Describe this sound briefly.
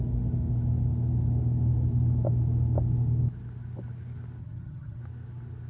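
Washing machine motor running with a steady low hum, heard from inside the washer tub.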